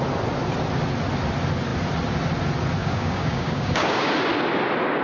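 A single shot from an AR-15 rifle chambered in 6.5mm Grendel about three and a half seconds in, followed by a long echoing decay off the walls of an indoor range. Before the shot there is a steady rushing noise.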